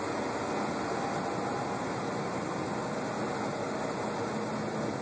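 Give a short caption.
Semi-truck driving at steady speed, heard from inside the cab: a continuous drone of engine and tyre-on-road noise.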